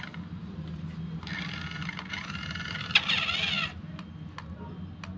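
Sharp clicks and light rattles from a plastic toy RC car and its remote being handled, over a steady low hum. In the middle, for about two seconds, there is a louder warbling sound with wavering pitch.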